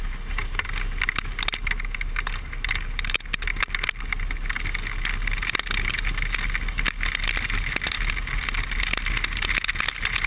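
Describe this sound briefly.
Harley-Davidson Electra Glide Limited's V-twin engine running steadily at highway speed under constant wind noise on the microphone.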